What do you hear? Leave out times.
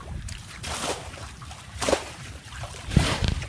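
Muddy water being bailed out of a ditch with a hand scoop.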